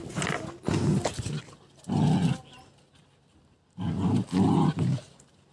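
Gaddi puppies playing and vocalizing in three bursts: one at the start, a short one about one and a half seconds in and a longer one about three and a half seconds in.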